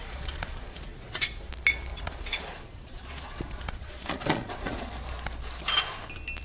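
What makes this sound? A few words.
dance soundtrack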